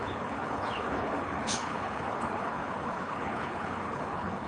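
Steady rushing background noise like distant traffic, with two or three brief high bird chirps in the first two seconds.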